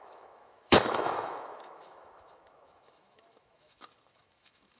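A single shotgun shot about a second in, a sharp crack followed by an echo trailing off over a second or so. A faint click follows about four seconds in.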